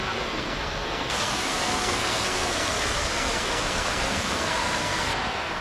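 Small waterfall and its stream splashing and rushing steadily over rocks. The rush turns brighter and hissier about a second in, then duller again near the end.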